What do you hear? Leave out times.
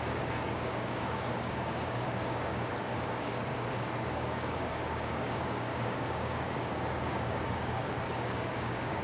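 Finish-soaked cheesecloth rubbed in quick, continuous strokes over a checkered wooden rifle fore-end, applying a coat of wood finish.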